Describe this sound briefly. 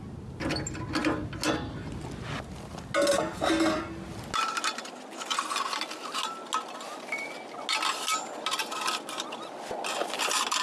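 Scattered light metal clicks and clinks as a small steel rocket stove and a stainless steel pot of ash are handled and moved about.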